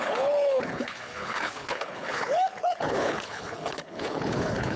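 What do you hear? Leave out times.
Skateboard wheels rolling on concrete and asphalt, broken by many sharp clacks of the board's tail popping and the deck landing.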